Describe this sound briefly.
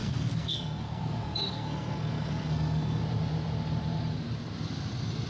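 Steady engine and road rumble heard from inside a moving car, with city traffic outside.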